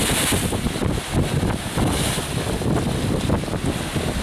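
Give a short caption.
Wind buffeting the microphone in a heavy, steady rumble, over choppy water with waves washing and splashing across the rocks, swelling up a few times.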